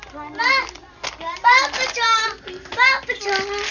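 A young child's voice talking in short high-pitched phrases, with no words the transcript could catch.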